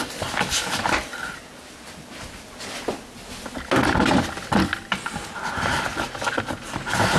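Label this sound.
microwave oven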